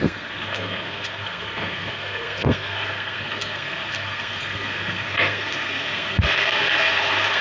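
Diced vegetables and split dal frying in oil in a metal kadai, a faint steady sizzle, with a spatula knocking against the pan four times. The sizzle grows a little louder in the last second or so.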